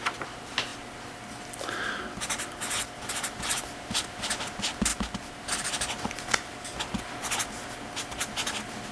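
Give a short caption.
Writing on a lecture board: a long, irregular run of quick scratching strokes and taps, over a steady hum.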